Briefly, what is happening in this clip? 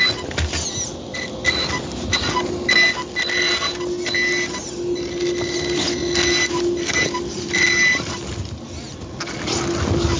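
Axial Ryft RBX10 RC rock bouncer's electric motor and geared drivetrain whining in short on-off throttle bursts, with its tyres and chassis scraping and knocking against rock as it crawls and bounces up a boulder.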